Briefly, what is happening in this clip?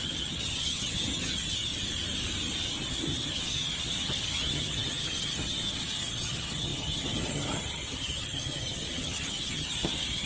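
High-pressure water spraying steadily from a car-wash wand onto a car's engine bay: a constant, even hiss.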